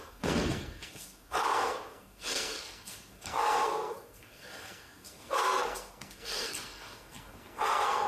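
A Suples Bulgarian bag dropped onto a gym mat with one thud about half a second in. It is followed by a man's heavy breathing, a loud breath about once a second, as he recovers from the exertion of the exercise.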